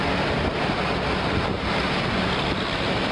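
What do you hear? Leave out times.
Steady wind rushing over the microphone and road noise from a vehicle driving in traffic.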